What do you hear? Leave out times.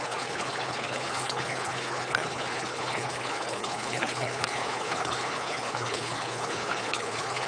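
Steady running water in a garden pond, with a low steady hum underneath and a few faint clicks.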